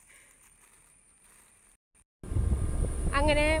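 Fairly quiet for the first two seconds, then after a brief dropout a loud, steady low rumble of wind on the microphone of a moving scooter begins, with a person's voice over it near the end.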